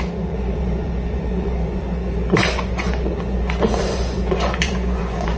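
Foil-lined ground-coffee package being opened and handled, giving a few short crinkles and rustles, the loudest about two and a half seconds in, over a steady low hum.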